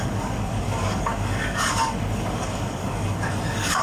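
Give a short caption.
A metal spoon clinking against a dish.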